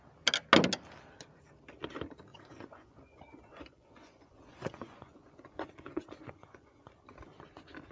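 Irregular clicks and knocks from air filter box parts being handled and fitted, with the loudest cluster of knocks about half a second in.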